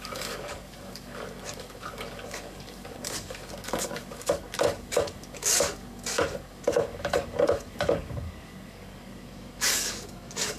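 Metal mesh strainer and spatula knocking and scraping against the rim of a plastic Vitamix blender jar as soaked oats are knocked out into it. About ten sharp knocks come in quick succession from about three and a half to seven and a half seconds in, and there is one more near the end.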